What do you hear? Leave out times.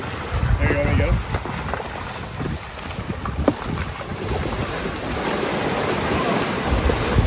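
Small waves breaking and washing over a rocky cobble shoreline, with wind buffeting the microphone in uneven gusts.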